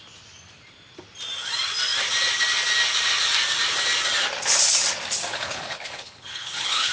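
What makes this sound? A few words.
power tool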